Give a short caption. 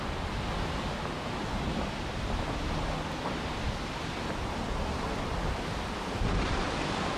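Steady rushing noise.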